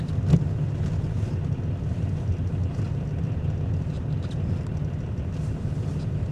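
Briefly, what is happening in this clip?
Car engine and tyre rumble heard from inside the cabin while driving slowly, steady and low.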